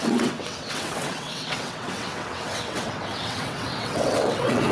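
Hands working damp sand and polystyrene beads in a glass bowl, a soft gritty rustle, under faint outdoor ambience with small bird chirps; a man's voice comes in near the end.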